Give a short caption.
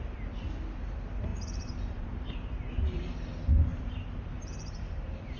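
Small birds chirping in short, scattered calls over a steady low rumble of street ambience.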